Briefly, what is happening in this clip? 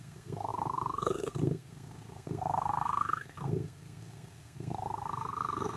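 A hairless cat purring while being stroked.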